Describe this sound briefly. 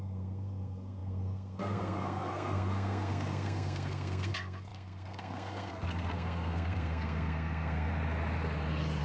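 Case Magnum 7220 tractor's six-cylinder diesel engine running steadily under load while pulling a Lemken Rubin 12 disc harrow.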